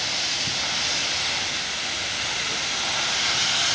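Steady hiss of steam escaping from the cylinder drain cocks of a Prussian P 8 steam locomotive, 38 3199, as it rolls slowly forward, with no separate exhaust beats.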